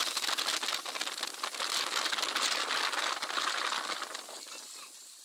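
Rushing wind and road noise from riding in a moving vehicle, full of fine crackling on the microphone, which dies down about four and a half seconds in.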